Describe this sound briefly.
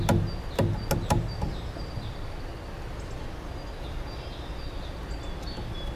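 Outdoor birdsong: a small bird repeats high chirping phrases over a steady background.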